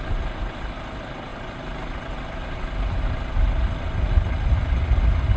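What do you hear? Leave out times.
Peugeot 307 hatchback idling.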